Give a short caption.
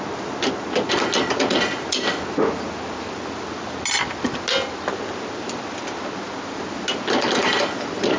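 Metallic clicks and clinks of a hand-operated RCBS RC IV reloading press being cycled to point-start .224 bullets in a swaging die, with jackets and bullets clinking as they are handled.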